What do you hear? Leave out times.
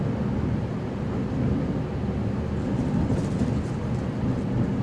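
Onboard running noise of a Vlocity diesel multiple unit: a steady engine and wheel-on-rail rumble.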